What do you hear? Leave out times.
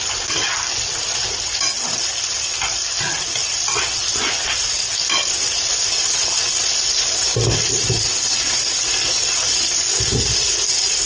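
Mushrooms sizzling in a frying pan with a steady hiss, wet with the juice they have given off. A wooden spatula scrapes and knocks against the pan now and then as they are stirred.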